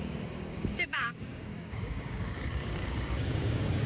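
Street traffic of motor scooters and cars, the low rumble of motorbike engines growing louder through the second half as they pass close by. A brief sliding pitched sound cuts in about a second in.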